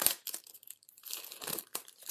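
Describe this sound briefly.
Clear plastic shrink-wrap being ripped and peeled off a small cardboard box, crinkling and crackling.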